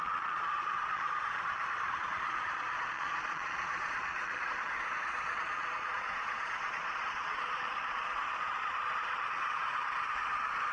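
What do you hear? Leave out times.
HO scale 600 class model train running along the track, its small electric motor giving a steady whine with a light rattle of wheels on rail, heard close up from a camera riding on the train.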